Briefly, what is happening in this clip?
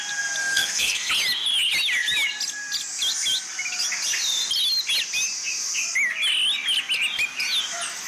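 Orange-headed thrushes singing: a continuous, fast, varied run of chirps, twitters and whistles.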